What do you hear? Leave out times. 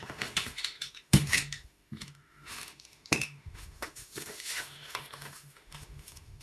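Hands handling small plastic action-camera accessories: plastic bags crinkling and hard plastic mounts clicking and knocking onto a table in irregular rustles and clicks.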